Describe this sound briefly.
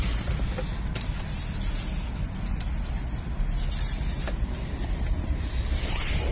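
Low steady car rumble, with short hissy bursts of wind or handling noise on the microphone.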